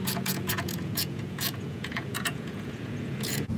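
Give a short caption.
Small hand wrench tightening a nut on a metal fitting of a live-steam model locomotive.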